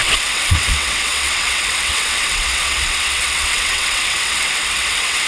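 Steady rushing hiss of running water in a cave passage. A sharp knock and two dull thumps sound in the first second.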